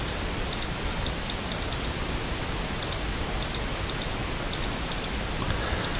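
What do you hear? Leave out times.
Computer mouse clicking in irregular runs of faint, sharp clicks over a steady background hiss, as a brush tool is dabbed over an image.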